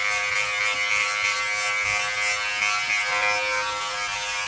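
Philips BodyGroom 7000 body groomer running with its 5 mm trimming comb as it trims chest hair: a steady electric buzz that cuts off suddenly near the end.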